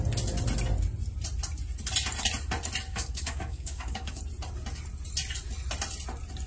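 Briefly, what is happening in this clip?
Small water fountain trickling and dripping into its dish, with many short scattered ticks over a steady low hum.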